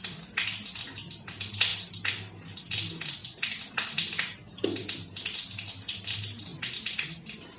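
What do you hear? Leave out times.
Steady rain falling: a dense, even hiss crackling with many separate drops.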